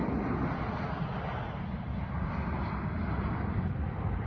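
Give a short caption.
Airbus A321 airliner's jet engines at takeoff power during its takeoff roll.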